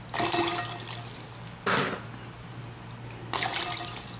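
Water dripping and splashing into a bowl of water from a cooked lobster tail being worked by hand, in three brief wet splashes, the sharpest about two seconds in.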